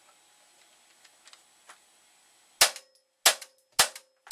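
Henry U.S. Survival AR-7 .22 rifle firing hypervelocity .22 LR rounds semi-automatically: four sharp shots about half a second apart starting a little past halfway, after a few faint handling clicks. The rifle is cycling and feeding each round properly after its recoil-spring modification.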